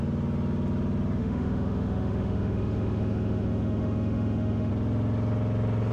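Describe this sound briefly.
Big-block V8 of a chopped 1953 Ford F100 idling with a pulsing exhaust note, heard from behind the truck.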